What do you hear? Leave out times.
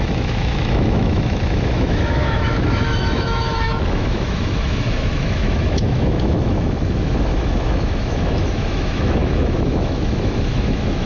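David Brown 780 tractor's 2.7-litre three-cylinder diesel engine running steadily under load while pulling a two-furrow plough through the soil.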